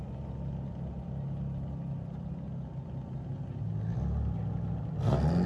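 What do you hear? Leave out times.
Engines of lowered old Toyota-style kaido racer sedans.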